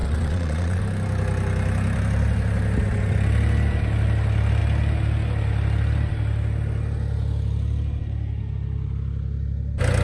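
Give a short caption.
DongFeng 244 G2 mini tractor's diesel engine running steadily while it drives a rotary tiller through ploughed ground at slow speed.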